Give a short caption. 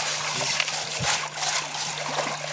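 Water splashing and trickling as diamond-bearing river gravel is washed in a round sieve and sorted by hand, with small stones scraping and clicking against each other.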